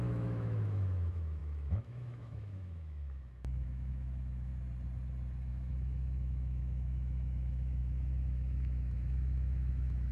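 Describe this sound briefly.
2016 BMW M6 Gran Coupe's twin-turbo V8 exhaust.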